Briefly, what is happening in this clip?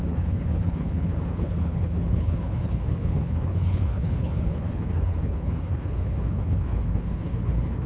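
Minibus engine idling steadily, with a low rumble and a constant hum.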